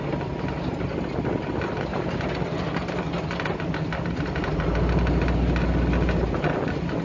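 Vehicle engine running at low speed over a rough sandy dirt track, with many small clicks and knocks over its steady hum. The engine note swells to a louder, deeper rumble for about a second and a half after four seconds in.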